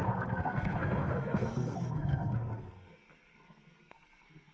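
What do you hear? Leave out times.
Scuba diver breathing through a regulator underwater.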